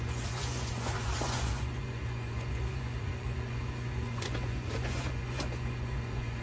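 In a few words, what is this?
potting soil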